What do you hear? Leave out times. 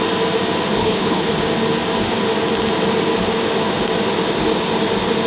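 Metal grinding on a steel drive shaft tube: a harsh, hissing scrape.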